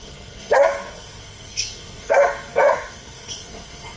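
A dog barking three times: one bark about a second in, then two close together, about half a second apart, in the second half.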